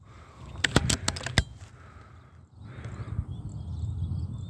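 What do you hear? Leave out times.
Air rifle shot.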